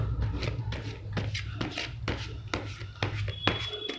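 Tarot cards being handled and leafed through in the hand: a run of soft, irregular card clicks and rubs.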